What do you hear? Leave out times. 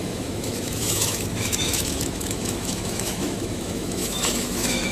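Plastic produce packaging crinkling in two short spells of crackly rustling, over a steady low hum from the refrigerated display cases.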